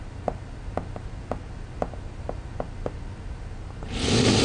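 Hard plastic tip of a Logitech Crayon stylus tapping and ticking faintly on the iPad's glass screen while handwriting, about a dozen light, irregular clicks. Near the end a short, louder breathy rush.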